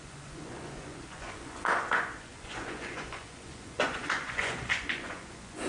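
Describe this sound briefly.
Footsteps on a concrete floor littered with grit and broken plaster: irregular scuffs and crunches.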